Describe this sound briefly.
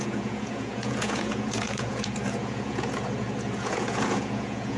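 Crunchy corn snacks being chewed, with scattered sharp crunches, and a plastic snack bag crinkling in short bursts as it is handled.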